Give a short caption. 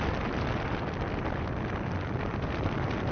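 Wind buffeting a bike-mounted microphone over the running air-cooled inline-four engine of a 1992 Kawasaki Zephyr 550 motorcycle cruising at steady speed; loud and even throughout.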